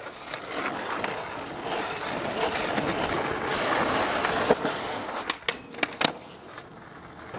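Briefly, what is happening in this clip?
Skateboard wheels rolling on concrete and asphalt, broken by sharp pops and clacks of tricks and landings.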